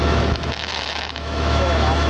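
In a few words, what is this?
fireworks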